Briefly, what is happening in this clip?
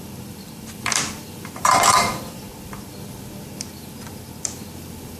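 Handling noises of wires and small plugs being worked by hand.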